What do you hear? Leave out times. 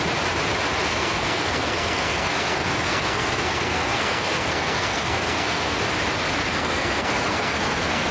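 Heavy rain falling steadily onto puddles and wet ground, a constant even hiss.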